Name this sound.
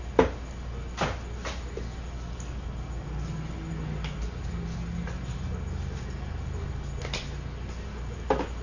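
card handling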